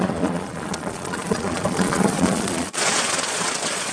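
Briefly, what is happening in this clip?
Heavy rain pelting the fabric of a tent.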